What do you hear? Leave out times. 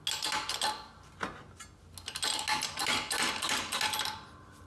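Hydraulic shop press being pumped by hand, with a screwdriver standing in for its broken pump handle, as the ram is brought down toward the louver punch. Three bursts of rapid metallic clicking, with short pauses between strokes.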